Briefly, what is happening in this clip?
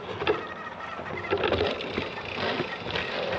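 Mountain bikes being pushed up a dirt trail: footsteps on dirt and the rattle and clunk of the bikes, with a few sharp knocks.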